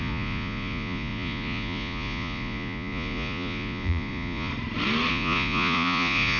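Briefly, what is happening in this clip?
Quad bike (ATV) engines idling close by.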